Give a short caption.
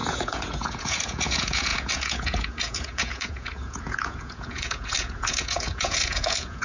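A cat eating dry kibble: irregular crunching and chewing, many short crisp crunches in quick succession.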